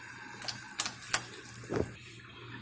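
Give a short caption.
Pot of water at a rolling boil, bubbling.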